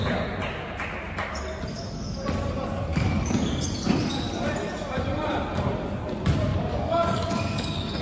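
Basketball dribbled on a hardwood gym floor during live play, with repeated bounces and indistinct players' voices, echoing in a large sports hall.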